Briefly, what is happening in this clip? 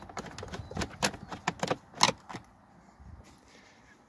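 Scattered small metallic clicks and jingling from a screwdriver and screws being undone, and from handling the dashboard trim of a Mazda 6. The clicks come irregularly.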